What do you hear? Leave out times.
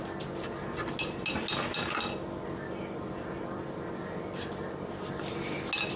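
Metal fork clinking and scraping against a ceramic plate as it cuts through a cooked chicken breast. It comes in short clusters of clicks.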